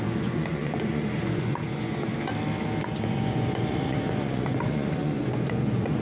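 Pickleballs being dinked back and forth: an irregular series of sharp pocks from paddle strikes and bounces, with two balls in play at once. A steady low hum runs underneath.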